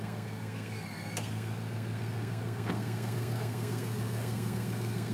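Bugatti Veyron Super Sport's 8.0-litre quad-turbocharged W16 idling with a steady low drone, with a couple of brief clicks midway.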